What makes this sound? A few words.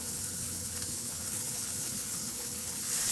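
sizzling food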